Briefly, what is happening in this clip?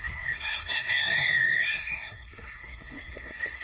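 Tethered game roosters crowing one after another, some far off and some close, with clucking in between.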